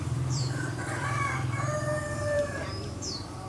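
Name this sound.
rooster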